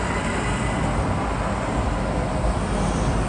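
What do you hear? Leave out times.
Steady background noise, a low rumble under an even hiss, with no distinct events.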